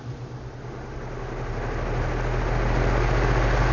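Hurricane 18-inch wall-mount fan switched on at its lowest setting and spinning up: a few faint clicks, then a soft rush of moving air that grows steadily louder from about a second in. Quiet running.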